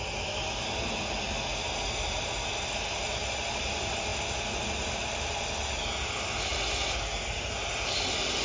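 MECO ME-CR1 battery-powered handheld vacuum running, a steady rush of air through its tape-narrowed nozzle as it sucks small hive beetles off a hive's screened inner cover. It grows slightly louder twice near the end.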